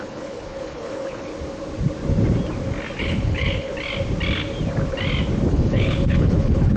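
Giant river otters calling: a run of about seven short, high calls, roughly two a second, starting about two and a half seconds in, over a low rumble.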